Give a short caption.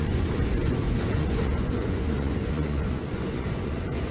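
New York City subway train of R46 cars running past a station platform: a steady rumble of wheels on rail with a faint hum, easing slightly as it goes.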